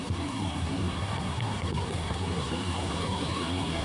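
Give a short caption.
SNCF Z 50000 Francilien electric multiple unit rolling into the platform as it comes in to stop.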